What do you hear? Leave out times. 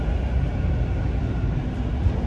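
Inside a Toronto subway car (TTC Line 2 T1 train): the low running rumble eases as the train stands at a station.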